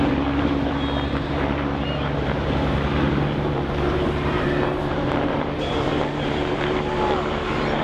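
A steady engine drone with a constant low hum, over the background hubbub of a large outdoor crowd.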